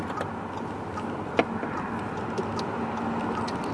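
Steady road and engine noise inside a moving car's cabin, with one sharp click about one and a half seconds in.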